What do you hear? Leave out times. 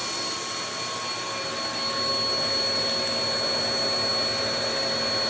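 Vax Dynamo Power Pet bagless upright vacuum cleaner running, drawing air through its hose to pick up crumbs from a hard floor. It makes a steady, loud rush of air with a constant motor whine.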